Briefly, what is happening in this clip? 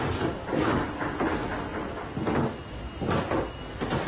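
Scattered knocks and clatters in a small room, with faint voices.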